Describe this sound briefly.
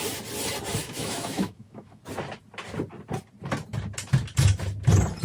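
Hands and knees rubbing and scraping on the floor of a plastic kiddie pool, with a few short squeaks.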